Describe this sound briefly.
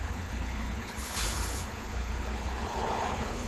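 City bus engines running at a stop.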